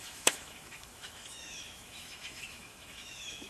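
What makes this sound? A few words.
bird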